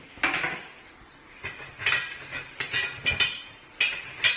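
Stainless steel dish-rack parts clinking and knocking against each other as they are handled: a series of about eight sharp metallic clinks, each with a brief ring.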